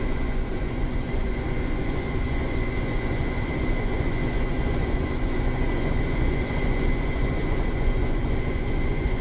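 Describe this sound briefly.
Helicopter engine and rotor running steadily, heard from inside the cabin.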